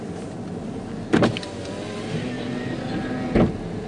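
Steady noise inside a stopped car's cabin, with two short, sharp knocks about two seconds apart.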